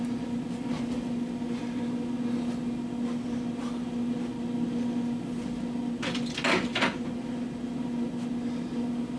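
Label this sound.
handling noise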